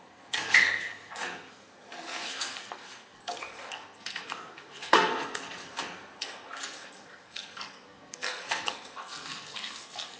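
Water sloshing and splashing as a stainless steel popsicle mold is dipped and moved in a large steel bowl of hot water, which loosens the frozen popsicles for release. Irregular splashes and knocks, the loudest about a second in and about five seconds in, the first with a brief ring.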